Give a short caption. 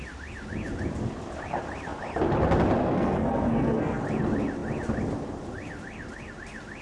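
Thunder rumbling through steady rain.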